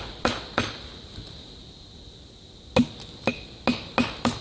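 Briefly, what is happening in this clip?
Custom bushcraft knife chopping into a barked stick held upright on a stump.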